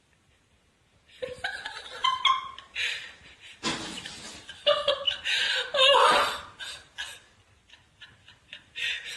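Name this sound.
laughter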